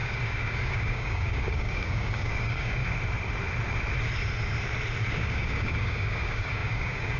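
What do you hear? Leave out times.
Airflow buffeting the camera microphone during a descent under an open parachute.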